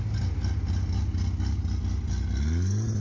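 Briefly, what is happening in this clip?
Car engines revving as cars pull away.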